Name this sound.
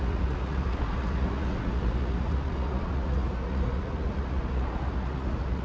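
traffic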